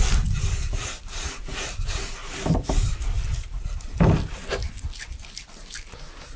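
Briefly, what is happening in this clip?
Food preparation on a wooden board: continual irregular rubbing and scraping, with a few sharper knocks.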